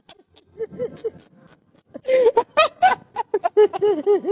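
Men laughing heartily in short repeated 'ha-ha' bursts, starting about halfway through after a quieter stretch.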